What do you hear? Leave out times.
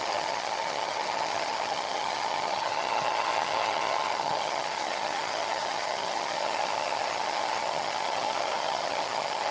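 Handheld hair dryer running steadily, a rush of air with a hum in it, drying wet acrylic paint.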